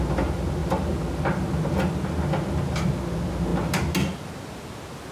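AEG heat pump tumble dryer's drum turning slowly during its sensing phase: a quiet, steady motor hum with light clicks about twice a second as the load falls in the drum. About three and a half seconds in, the motor and the clicking stop as the drum pauses before reversing.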